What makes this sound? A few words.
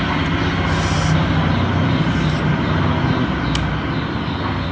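engine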